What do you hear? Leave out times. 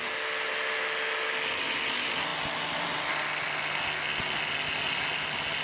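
Electric drill boring into the rusted hinge pin of an antique warming pan.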